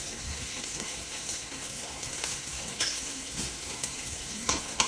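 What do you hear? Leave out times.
Beef and vegetables sizzling steadily in a frying pan on a portable butane gas stove.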